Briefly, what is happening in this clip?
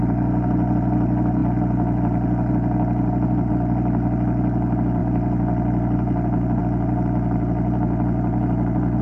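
Audi R8 LMX's 5.2-litre naturally aspirated V10 idling steadily after a cold start, heard from the exhaust.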